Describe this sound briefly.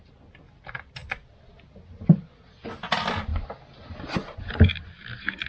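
Scattered clicks, knocks and scraping from hands handling the plastic anti-siphon (vacuum) valve and its fittings in a sailboat's engine compartment.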